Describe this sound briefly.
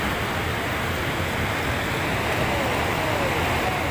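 Steady rush of water with no break, with faint voices of the crowd underneath.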